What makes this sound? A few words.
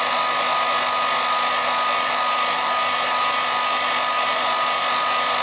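hot-air blower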